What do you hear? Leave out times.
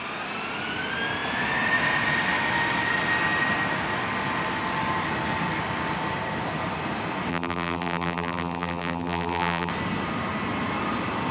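Southwest Boeing 737 jet engines spooling up for takeoff.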